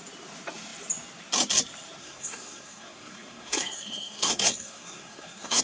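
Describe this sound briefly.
Greater yellownape woodpecker pecking and chiselling into dead wood.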